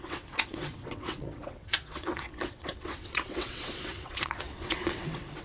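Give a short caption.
Crisp lettuce leaves and greens crunching as they are chewed close to the microphone, in irregular bursts of crackly bites and wet chewing that come thickest a few times.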